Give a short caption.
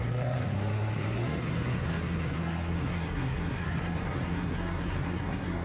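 Tractor engine running steadily while the tractor drives along, heard from the operator's cab.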